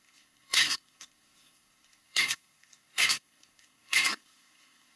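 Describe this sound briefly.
A handheld corner-rounder punch clicks sharply as it trims card corners.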